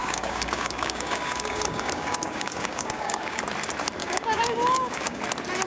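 Outdoor crowd clapping irregularly, with many sharp claps throughout, mixed with the voices of people talking and calling out. The voices are loudest about two-thirds of the way through.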